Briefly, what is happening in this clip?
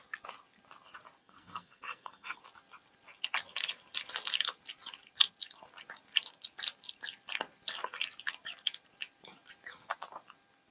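Cat chewing raw meat.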